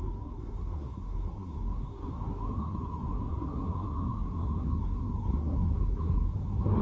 Mont-Saint-Guibert, Belgique - Architectural cables
This building is decorated with a strange external structure, made of cables. This is a recording of the wind onto the cables, with a contact microphone, and making nothing else. The wind produces strange drones.